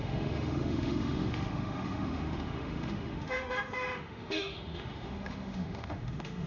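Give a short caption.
City street traffic.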